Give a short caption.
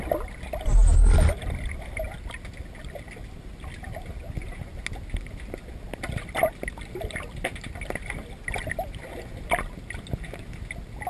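Muffled water noise picked up by a camera underwater.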